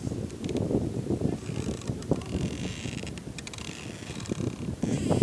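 Wind buffeting the microphone in an uneven low rumble. Through it comes a faint, high, drawn-out creak in the middle: the swaying tree trunk grinding against the wooden fence rail it has grown into.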